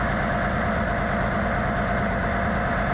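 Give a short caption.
Large multi-cylinder engine of a modified pulling tractor running loud and steady at idle, with no revving.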